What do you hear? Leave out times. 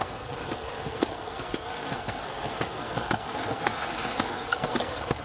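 Skateboard wheels rolling on concrete and the trucks grinding along a painted concrete curb, with sharp clacks from pops and landings.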